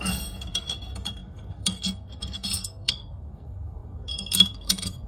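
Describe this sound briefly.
Light metal clinks and taps, some with a short bright ring, as a steel Allen key knocks against the stainless folding-propeller housing and nut.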